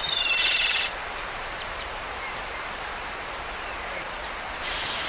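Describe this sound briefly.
Dinosaur roar calls.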